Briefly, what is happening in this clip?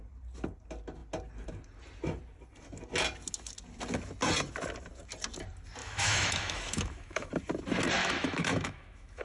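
Scattered clicks, knocks and clinks of hand tools and metal parts being handled on a hybrid battery pack's metal casing.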